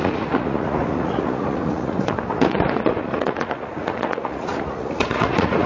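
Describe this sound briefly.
Aerial firework shells bursting: loud sharp bangs at irregular intervals over a continuous noise of further bursts and crackle.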